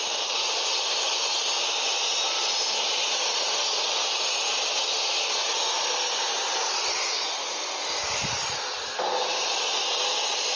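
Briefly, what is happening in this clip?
Maktec 2000 W cut-off saw motor running steadily at full speed, its 7-inch 100-tooth aluminium-cutting blade sawing through cattle bone and meat.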